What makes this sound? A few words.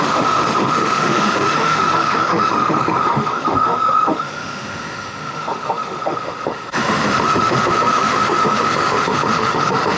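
bandsaw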